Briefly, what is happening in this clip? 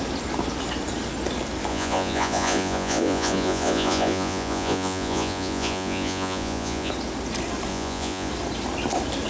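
Alaskan malamute chewing a hard baked dog treat.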